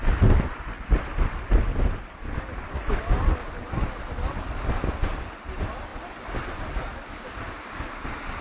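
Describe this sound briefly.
Strong wind buffeting the microphone in irregular loud gusts over the rush and splash of water along the hull of a sailboat moving fast in a force 6 breeze.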